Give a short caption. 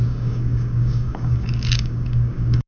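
A steady low hum with scattered small clicks and taps from small parts being handled.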